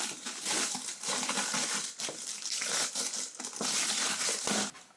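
Black plastic packet crinkling and crumpling as it is handled and torn open, in irregular crackles, with one sharp loud rip about four and a half seconds in.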